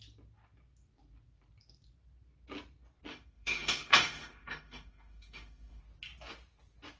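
Close-up chewing and wet mouth clicks as a mouthful of soup meat is eaten, with a short clatter of chopsticks being set down on the table about three and a half seconds in, the loudest sound.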